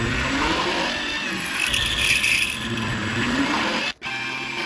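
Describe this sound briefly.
Small benchtop milling machine cutting a pocket into a metal block with an end mill, the table fed by hand: the spindle motor whines and the cutter grinds and scrapes through the metal.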